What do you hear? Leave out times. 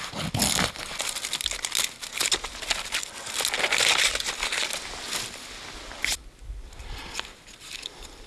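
Handling noises of a fire being laid on snow: split birch logs knocked into place, dry twigs rustling and crackling, and snow crunching under knees and hands.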